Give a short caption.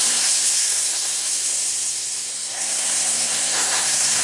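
Airbrush spraying paint: a steady hiss of compressed air and atomised paint from the nozzle.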